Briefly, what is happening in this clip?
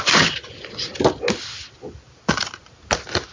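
A cardboard slipcover being slid off a plastic Blu-ray case, with the case and sleeve handled and set down on carpet: a run of sharp scrapes and clicks.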